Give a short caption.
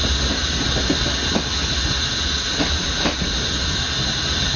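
Passenger train rolling on the rails, a steady rumble with a continuous high-pitched wheel squeal over it and a few scattered clacks from the track.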